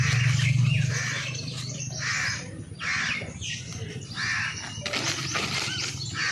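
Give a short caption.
Birds calling among trees: crows cawing and smaller birds chirping, many short calls one after another.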